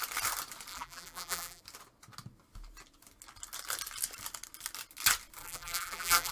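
Foil wrapper of a trading-card pack being torn open by hand and crinkling, with a couple of sharper crackles near the end.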